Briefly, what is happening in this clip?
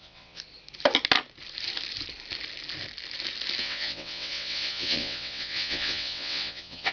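Black plastic parcel wrapping with clear tape crinkling and rustling as it is handled and pulled at, full of small crackles.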